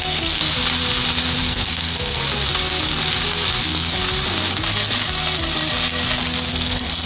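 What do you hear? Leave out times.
Yakisoba noodles, still wet from being rinsed, sizzling steadily in hot sesame oil in a frying pan.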